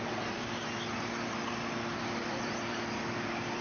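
Electric radio-controlled buggies racing on a dirt track: a steady whirring hiss of motors, gears and tyres, with no rise or fall.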